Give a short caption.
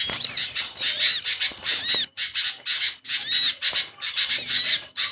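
Mixed recording of small songbirds calling, made as a lure for garden birds: dense phrases of quick, high, arched chirps repeating over and over.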